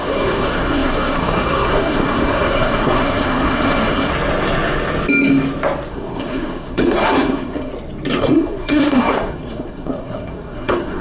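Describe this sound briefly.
A spoon stirring macaroni in an aluminium pressure cooker, clinking and knocking against the pot's sides.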